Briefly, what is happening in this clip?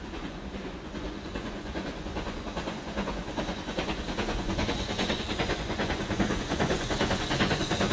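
Steam locomotive hauling a train of coaches past close by, with steam exhaust and hiss over the clatter of wheels on the rails.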